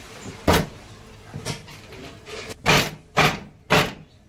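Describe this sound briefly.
Sharp knocks on wood.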